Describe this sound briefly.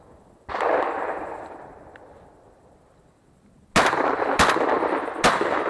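Shotgun shots at flying ducks.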